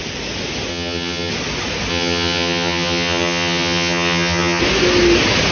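Steady rushing of a waterfall, growing gradually louder.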